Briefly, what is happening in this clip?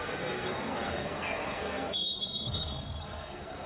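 A basketball bouncing on an indoor court amid players' voices calling out and short high shoe squeaks, all echoing in a large sports hall.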